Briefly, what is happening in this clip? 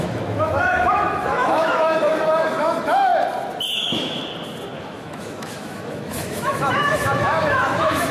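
Coaches and spectators shouting in a large, echoing sports hall during a full-contact karate bout, with scattered thuds of strikes and footwork on the mat.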